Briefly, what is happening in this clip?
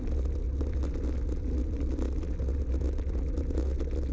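Steady rumble of wind on the microphone and tyre noise from an electric mountain bike rolling over a gravel track, with scattered brief knocks and rattles.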